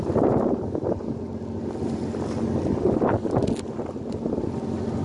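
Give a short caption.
A fishing boat's engine running steadily at sea, with wind on the microphone. Scattered knocks and rustles come from handling the catch and gear on deck.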